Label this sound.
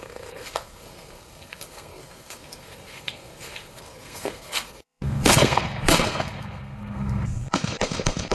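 shotgun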